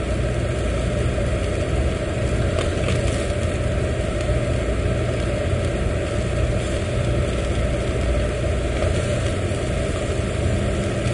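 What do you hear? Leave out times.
Steady low hum and rush of ventilation, the kind of fan that draws smoke from a yakiniku table grill, with no change throughout.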